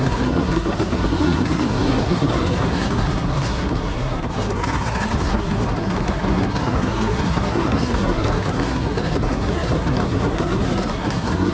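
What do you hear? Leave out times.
Wooden roller coaster train running at speed along its wooden track, a loud, steady rumble and clatter of the wheels on the rails heard from the front car.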